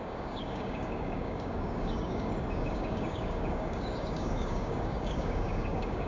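Two Freightliner Class 59 diesel locomotives running light engine, their EMD two-stroke V16 engines growing steadily louder as they approach.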